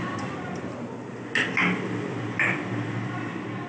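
A few short, light clicks of a metal spoon against a small plastic chutney bowl, three in all, about one and a half to two and a half seconds in, over a faint steady background.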